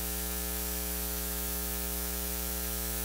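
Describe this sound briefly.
Steady electrical mains hum with a ladder of evenly spaced overtones over faint hiss; otherwise near silence.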